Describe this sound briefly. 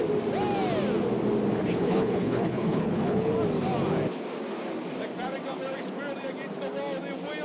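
A pack of winged sprint cars racing on a dirt oval, several methanol-burning 410-cubic-inch V8s at full throttle, their pitch rising and falling as they pass.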